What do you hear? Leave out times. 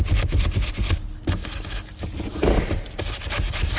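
Soft-bristled detailing brush scrubbing foamy cleaner over a textured plastic center console and shifter surround: rapid, scratchy rubbing strokes with a few brief pauses.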